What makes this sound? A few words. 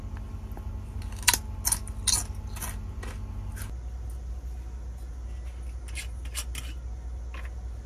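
potato chips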